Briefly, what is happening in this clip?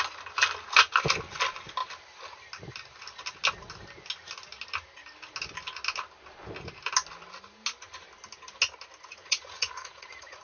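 Irregular metallic clinks, rattles and scrapes as old wiring and parts are pulled and bent by hand inside the chassis of a vintage electrical unit.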